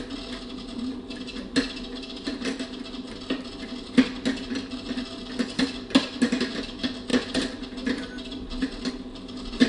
Lörick, Düsseldorf, Deutschland - Düsseldorf, Wevelinghoferstr, kybernetic op art objects
The sound of kybernetic op art objects of the private collection of Lutz Dresen. Here no. 01 an rotating wood object
soundmap nrw - topographic field recordings, social ambiences and art places
Düsseldorf, Germany, 25 April